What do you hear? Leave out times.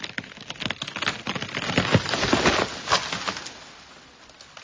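Dead tree cracking and splintering as an elephant pushes it over.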